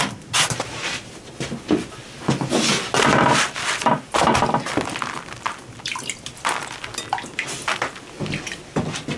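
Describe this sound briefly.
Scattered knocks, taps and clatter of cooking at a wood-fired stove with an iron top.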